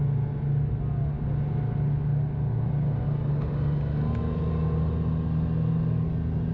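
Fishing boat's engine running at a steady speed while under way, a low even hum.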